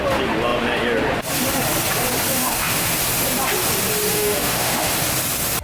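A steady hiss that starts abruptly about a second in and runs on under faint chatter, after a moment of voices.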